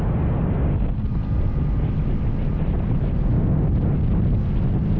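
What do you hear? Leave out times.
Heavy wind rush and buffeting on the microphone of a Vitacci XMT 250 motorcycle riding steadily at about 50 mph, with the bike's engine and road noise running underneath.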